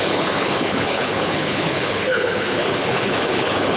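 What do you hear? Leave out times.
A pack of electric RC touring cars with 13.5-turn brushless motors racing on a carpet track: a steady whir of motors, gears and tyres, with high whines rising and falling as the cars pass.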